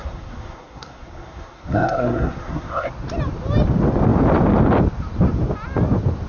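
Wind gusting on the microphone, loudest about three and a half to four and a half seconds in, with a distant person's voice now and then.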